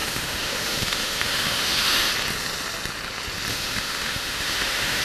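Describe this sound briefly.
Salmon fillets sizzling in hot olive oil in a frying pan as they are laid in one after another to sear.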